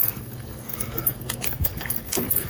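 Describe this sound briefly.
Metal clinks and jingles from a bladed fishing lure's blades and hook being worked out of a bass's mouth.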